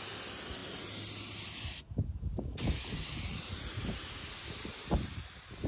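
Gravity-feed air spray gun hissing as it sprays base coat, with the trigger let off for under a second about two seconds in before spraying resumes. Wind gusts rumble on the microphone underneath.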